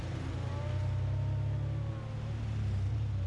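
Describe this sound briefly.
Steady low rumble of a car's engine and road noise, heard from inside the moving vehicle.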